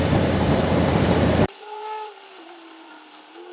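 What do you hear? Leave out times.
A car driving with loud road and wind noise.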